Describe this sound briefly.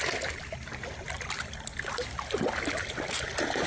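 Dogs wading through shallow creek water, with irregular splashing and sloshing around their legs.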